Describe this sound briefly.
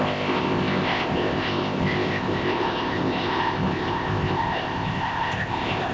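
Jet engines of an Airbus A321neo climbing out at takeoff power: a steady loud rush of jet noise with a thin whine that slowly falls in pitch as the airliner moves away.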